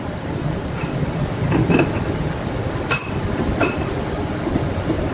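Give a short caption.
Large wood lathe running steadily, with about seven sharp metallic clinks that ring briefly.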